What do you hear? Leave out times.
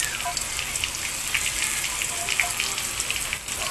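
Cut taro stems (takway) frying in hot oil with onion, garlic and ginger: a steady sizzle full of fine crackles and pops.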